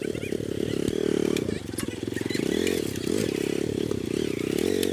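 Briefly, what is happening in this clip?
Hero motorcycle's small engine running at low speed, its pitch rising and falling as the throttle is worked while the bike is walked through mud.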